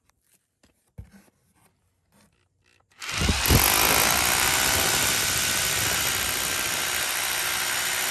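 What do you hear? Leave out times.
Hammer drill with a masonry bit boring anchor holes into freshly poured concrete, in two long runs.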